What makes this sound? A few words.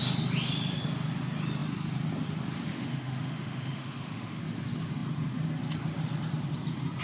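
vehicle engine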